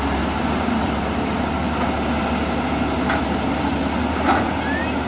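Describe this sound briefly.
Caterpillar E200B excavator's diesel engine running steadily.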